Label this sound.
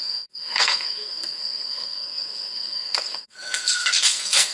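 insects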